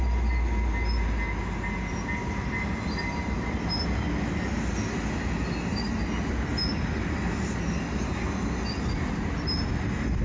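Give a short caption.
EMD F59PHI diesel locomotive accelerating a commuter train past.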